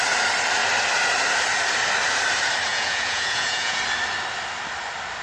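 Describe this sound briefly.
Passenger coaches of an electric-hauled train passing at speed.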